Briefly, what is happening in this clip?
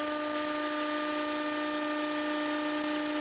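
CNC machining centre's 9 kW spindle whining steadily as an end mill cuts a slot in 5 mm aluminium extrusion, with a hiss of cutting over the whine.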